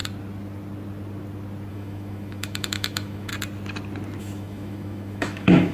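Light, sharp clicks, a few at the start and a quick run of about six around two and a half seconds in, then one louder knock about five and a half seconds in, over a steady low electrical hum.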